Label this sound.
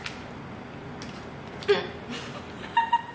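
snack bag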